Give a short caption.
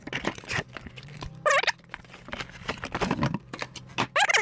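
A cardboard retail box being opened and a plastic battery charger lifted out: a string of scraping, rustling and knocking handling noises.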